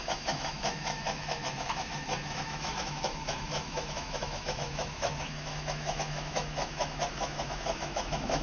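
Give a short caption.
Stepper motors of a Mostly Printed CNC sand table running, moving a magnet that drags a steel ball slowly through the sand at about 24 mm/s. They make a steady low hum with a fine fast buzz.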